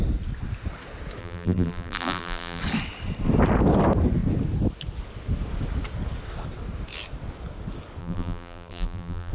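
Wind buffeting the microphone, with a splash about two seconds in as a released bass drops into the lake.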